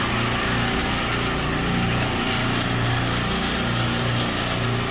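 A rack of Bitzer semi-hermetic refrigeration compressors running together, a steady machine-room hum. A low drone in it swells and fades slowly, about every second or so.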